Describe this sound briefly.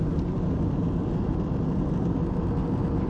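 Steady cabin noise of a jet airliner in flight: an even, loud, low rush of engines and airflow.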